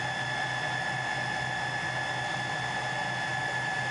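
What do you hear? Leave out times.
Tupolev Tu-134's rear-mounted Soloviev D-30 turbofan engines heard from inside the cabin while the aircraft taxis at low power. It is a loud, steady whine with a higher whistle above it and a low fluttering hum underneath.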